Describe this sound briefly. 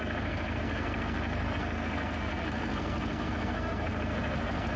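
Nibbi MAK17 walking tractor's 14 hp engine running steadily, driving a Belloni MTP 700 flail shredder through meadow grass.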